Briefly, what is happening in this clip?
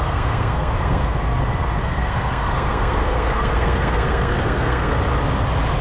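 Steady road and traffic noise of a car driving along a highway, with a deep, constant rumble and some wind.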